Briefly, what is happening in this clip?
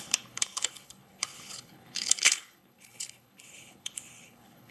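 Sharp mechanical clicks, clacks and knocks of a Meopta Optineta 35 mm camera being handled and worked, its controls clicking and its metal body knocking, in irregular groups.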